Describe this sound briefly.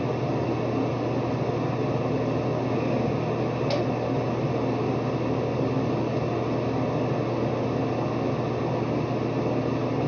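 A steady low hum with an even hiss over it, like a fan or other household appliance running.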